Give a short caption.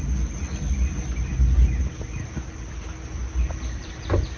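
Outdoor ambience in light rain: a low, uneven rumble of wind on the microphone under a steady high-pitched insect drone.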